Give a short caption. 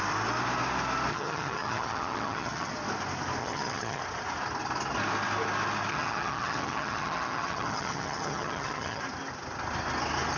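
Belarus tractor's diesel engine working hard under load, pushing a heavily loaded trolley with its wheels in loose soil.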